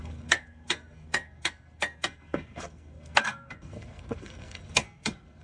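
Ratchet wrench being worked on suspension bolts, sharp metallic clicks with a short ring, a few half a second in uneven runs.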